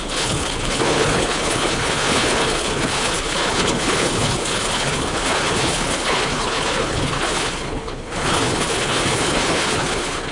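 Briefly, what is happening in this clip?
Heavy rain and gusting wind from a severe squall line beating on a car, heard from inside the cabin.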